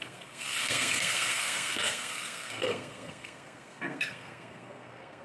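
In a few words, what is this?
sizzling oil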